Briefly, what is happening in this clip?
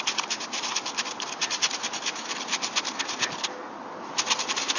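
A thin stick rubbed fast between the palms against a larger stick, wood on wood, for a friction fire.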